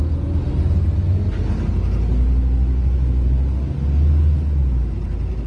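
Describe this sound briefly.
Scania N230UD double-decker's five-cylinder diesel engine, heard from inside the bus while it drives. The engine note rises and falls repeatedly as the bus accelerates and the ZF automatic gearbox changes gear, with a few sharp knocks or rattles from the body.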